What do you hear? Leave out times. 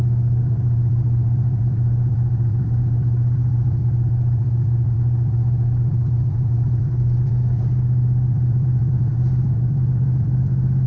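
Vehicle engine and road noise heard from inside the cab while driving at a steady speed: a constant low drone that does not rise or fall.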